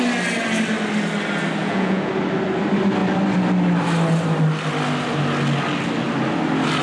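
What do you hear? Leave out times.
Race cars passing one after another at speed, a nearly continuous engine note whose pitch drops as each car goes by, several times over.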